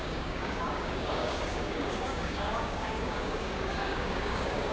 Sao Paulo, Frei Caneca Shopping Centre, cafe